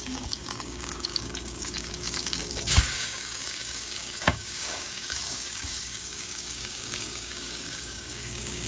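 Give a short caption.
Salmon fillet sizzling in melted butter in a hot grill pan, a steady frying hiss.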